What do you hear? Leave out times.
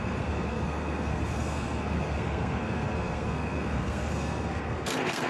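Steady drone of a ship under way.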